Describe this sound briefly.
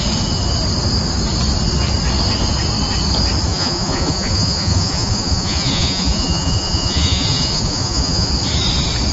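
A steady high-pitched insect chorus, crickets and the like.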